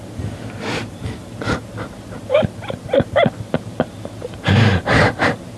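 Baseball cards being flipped through by hand, soft sliding and rustling of card stock, with a few short nasal breaths and murmured mouth sounds from the person handling them; the loudest of these come about two and a half seconds in.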